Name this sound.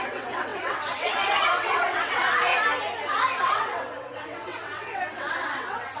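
crowd chatter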